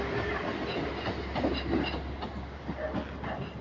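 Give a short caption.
Translink diesel multiple unit passing close by over a level crossing.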